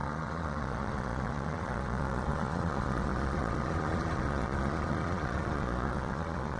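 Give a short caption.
Case-IH 7120 Magnum tractor's six-cylinder diesel engine idling steadily.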